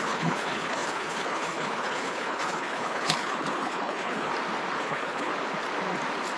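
Steady rushing of a swollen, muddy river flowing past the bank, with a few faint clicks.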